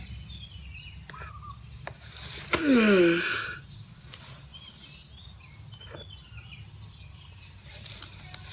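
Male Aldabra giant tortoise giving one loud mating grunt, falling in pitch and lasting under a second, about two and a half seconds in, while mounted on a female. Faint bird chirps in the background.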